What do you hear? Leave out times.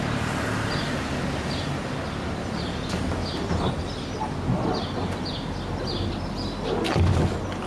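A Hunter Fishing Up kayak being set down at the water's edge of a concrete boat ramp.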